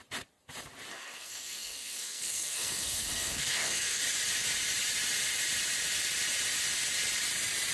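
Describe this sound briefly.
Air hissing out of a Ferguson TE20 rear tractor tyre through its valve as the valve core is taken out.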